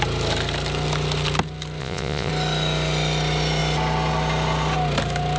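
Gas-engine hydraulic log splitter running steadily while its wedge forces through a large oak round; the wood splits and splinters, with a sharp crack about one and a half seconds in and a run of crackles near the end.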